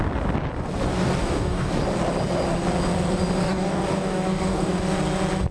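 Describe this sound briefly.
DJI Phantom quadcopter's motors and propellers buzzing steadily in flight, heard close up from the camera carried on the drone, with wind noise on the microphone.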